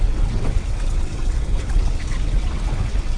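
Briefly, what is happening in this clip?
A small boat's outboard motor running at slow trolling speed, a steady low rumble mixed with water noise against the hull.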